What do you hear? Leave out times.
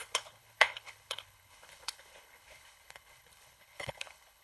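Scattered clicks and clatters of hand tools and small metal parts against a chainsaw's crankcase and the workbench as the saw is taken apart.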